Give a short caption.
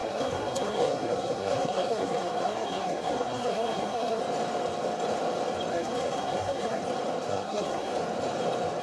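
Two-barrel Probat sample coffee roaster running while roasting a coffee sample: the drum motor and air blower make a steady whirring hum with a constant whine.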